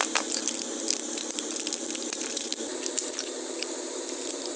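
Gloved fingers handling a chewing gum pack, with crinkling of the packaging and many small clicks, then a steady hiss. One sharper click comes near the end.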